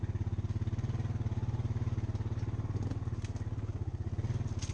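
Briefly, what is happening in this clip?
ATV (four-wheeler) engine running steadily as it rides over a woodland trail.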